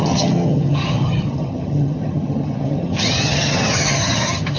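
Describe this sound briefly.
Cordless battery drill boring into the hard wood of a jackfruit tree root. It runs with short breaks, first with a low steady hum.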